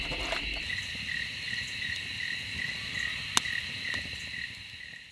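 Dusk insect chorus, faint: a steady high trill with a quieter chirp repeating about three times a second. A few soft crackles and one sharp snap from the small wood fire burning in a steel fire pit, and it all fades out near the end.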